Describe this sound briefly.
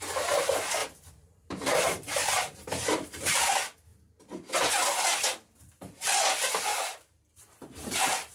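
Repeated hand-tool strokes scraping along the edge of a wooden boat plank, cutting the bevel on the garboard plank.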